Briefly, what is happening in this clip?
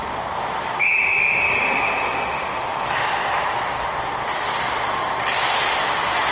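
Ice hockey game ambience in an indoor rink: a steady wash of skating noise and distant shouts, broken by sharp clacks of sticks and pucks.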